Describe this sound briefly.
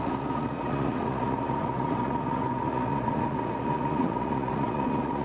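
Vactor 2100 combo sewer truck running with its jetter system working, its diesel engine and high-pressure water pump making a steady machinery noise with a steady whine.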